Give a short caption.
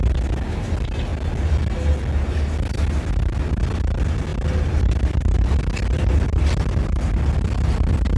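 Steady low drone of a bus's engine and tyres on packed snow, heard from inside at the front of the bus while it drives.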